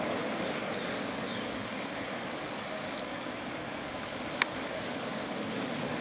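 Distant Boeing 777-200F jet engines at taxi power, a low steady rumble as the freighter turns onto the runway, under a steady fast pulse of insects chirping. There are a couple of short bird chirps about a second in, and a single sharp click about four seconds in.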